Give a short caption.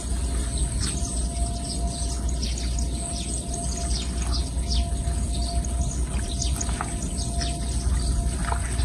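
Light splashing and trickling of gloved hands working in shallow floodwater at a blocked roadside drain, over many short bird chirps and a steady low outdoor rumble.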